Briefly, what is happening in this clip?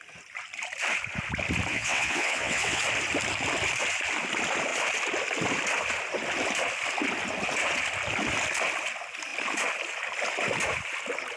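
Muddy pond water splashing as a conical bamboo polo fish trap is pushed down into the shallows and a person wades through the water.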